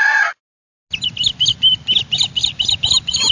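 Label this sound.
chicken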